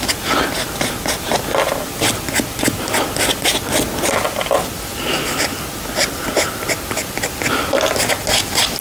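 Chalk rubbed over the excess glue around a fresh patch on a rubber bicycle inner tube: faint, irregular scratching and scraping with small clicks, a little stronger near the end.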